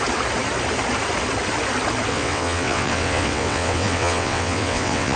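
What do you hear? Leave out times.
Shallow creek water rushing steadily over rocks and through a sluice box, with a few sharp clicks from a shovel digging gravel in the streambed.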